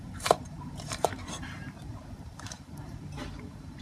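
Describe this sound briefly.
Steel cleaver chopping long beans on a wooden chopping board.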